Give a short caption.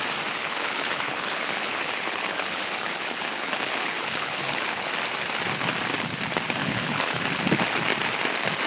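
Heavy rain pouring onto a paved street: a dense, steady hiss of downpour.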